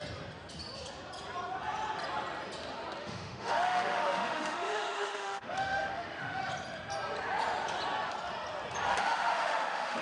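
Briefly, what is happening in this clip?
A live basketball game in a large gym: a basketball bouncing on the hardwood court under a steady hubbub of crowd voices.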